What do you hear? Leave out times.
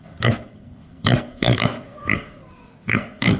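A rainbow lorikeet chattering in rapid runs of short, high clicking notes.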